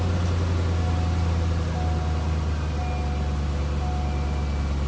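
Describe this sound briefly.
2003 Chevrolet Corvette's 5.7-litre V8 cold start: a brief crank.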